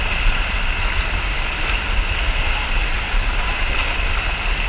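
Small motorboat running steadily, with wind buffeting the microphone.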